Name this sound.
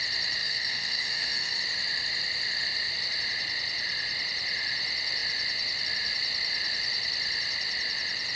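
insects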